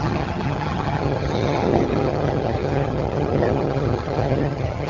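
Road traffic noise from cars and motorcycles on a city street, with wind rumbling on the microphone.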